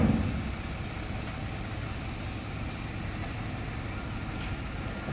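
UD heavy truck's diesel engine running steadily at low revs, with a brief thud about a third of a second in.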